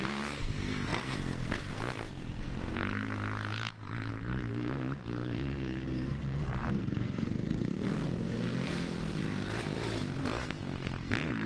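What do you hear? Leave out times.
Motocross dirt bikes on a track, their engines revving hard and backing off, with the pitch rising and falling through throttle and gear changes.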